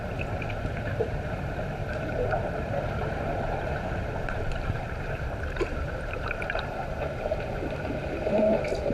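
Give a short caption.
Muffled underwater sound of an underwater hockey game heard from below the surface of a pool: a steady low rumble of moving water and swimmers, with scattered faint sharp clicks and knocks.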